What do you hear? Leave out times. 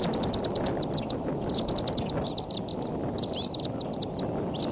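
Birds chirping in quick runs of short, high notes over a loud steady rumble of wind on the microphone.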